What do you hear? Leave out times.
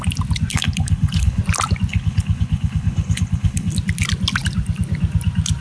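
A bare hand squelching and groping through soft wet mud and muddy water, feeling for fish, with scattered small wet clicks and drips. A steady low rhythmic throb runs underneath and is the loudest thing throughout.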